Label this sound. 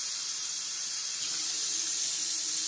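faucet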